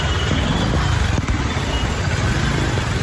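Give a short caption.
Motorized two-wheeler riding through city traffic: steady engine and road rumble.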